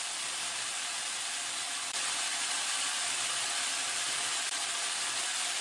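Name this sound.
coconut grater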